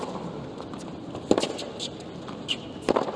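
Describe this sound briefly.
Tennis ball struck by rackets in a baseline rally.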